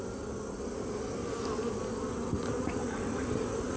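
Honeybees humming steadily over an opened hive full of brood frames, with a couple of faint clicks a little past halfway.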